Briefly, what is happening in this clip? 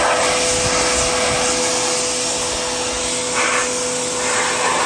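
Pressure washer jet blasting a steel frying pan: a loud, steady spray hiss starting abruptly, with a steady hum underneath and patches where the splatter gets louder as the jet moves over the metal. It is stripping rust and old seasoning loosened by an overnight vinegar soak.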